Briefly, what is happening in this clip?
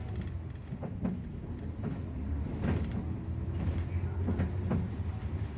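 Nissan Diesel KC-UA460NSN city bus heard from inside the cabin while under way: a steady low diesel engine drone.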